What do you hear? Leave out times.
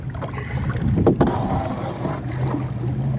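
A double-bladed paddle stroking through calm water beside a plastic canoe.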